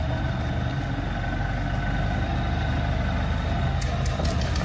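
Scania diesel engine of a log-hauling tractor running steadily. About four seconds in, a rapid rattling clatter starts and the sound grows louder.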